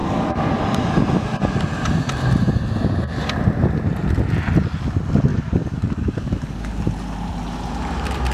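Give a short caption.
Sports car engines accelerating hard past one after another, the engine note climbing and dropping with gear changes.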